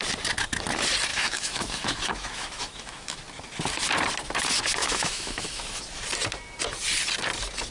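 Paper pages of a service book being turned and shuffled on a book stand right beside the microphone: an irregular run of rustles, crinkles and small taps, loudest about four seconds in.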